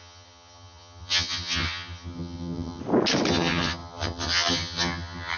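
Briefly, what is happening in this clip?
A string of shots from a Magnum Research .22 LR rifle, each a short sharp crack.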